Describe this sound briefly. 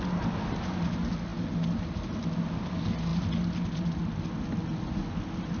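Steady rumble of riding a bicycle along a city road, picked up by a bike-mounted camera, with cars passing in the next lane.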